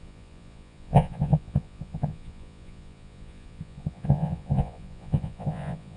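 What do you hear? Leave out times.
Irregular muffled knocks and thumps on a GoPro's waterproof housing as it goes into and is held under the lake water.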